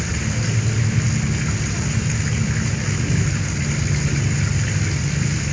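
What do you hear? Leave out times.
Steady background noise: an even hiss with a low hum underneath, unchanging, with no distinct events.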